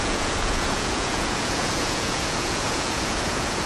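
Wind blowing across the microphone: a steady rushing noise.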